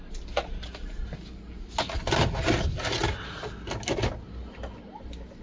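VHS cassette pushed into the Samsung DVD-V3650's VCR slot and drawn in by the loading mechanism: a series of irregular mechanical clicks and clunks, loudest about two and a half seconds in.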